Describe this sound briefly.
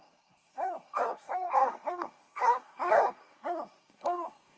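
Young coonhound pup barking treed at a raccoon up a tree.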